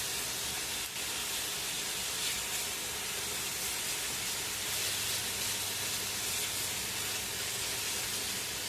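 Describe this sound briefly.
Chicken pieces sizzling in a hot stainless steel pan: a steady frying hiss as they are turned with tongs.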